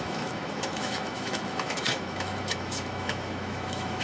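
Trading cards being handled and laid onto piles on a table: soft scattered taps and card slides, with one sharper click about two seconds in.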